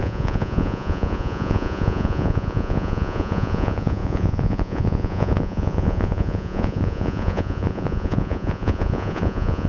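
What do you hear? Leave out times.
Freightliner Classic's Detroit diesel engine running steadily at highway cruise, heard from outside the cab with wind rushing over the microphone.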